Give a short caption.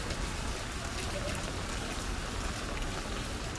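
Steady rain falling on an umbrella held overhead: an even hiss of many small drop ticks, with a low rumble underneath.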